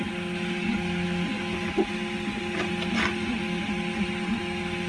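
Small hobby servo motors driven from a servo tester while their centre position is set, buzzing with a steady whine that breaks off briefly about every half second. A faint click comes about two seconds in.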